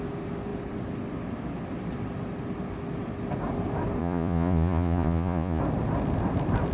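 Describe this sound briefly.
Cabin noise inside an Airbus A320-232 airliner on approach.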